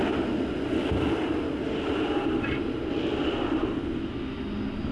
Sound effects > Vehicles
Tram00079342TramPassingBy
Audio of a tram passing nearby. Recording was taken during winter. Recorded at Tampere, Hervanta. The recording was done using the Rode VideoMic.
winter, tram, vehicle, tramway, field-recording, city, transportation